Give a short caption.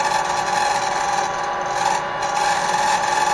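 Metal lathe running while the tool is fed by hand to cut a short taper.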